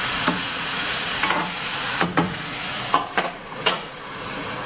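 Broccoli and green beans sizzling in oil in a non-stick frying pan as a spatula stirs them, with several light knocks of the utensil against the pan. Near the end a perforated splatter-guard lid is set on the pan.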